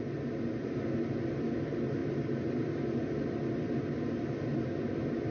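Pot of creamy corn soup boiling hard on a gas stove: a steady low rumbling noise.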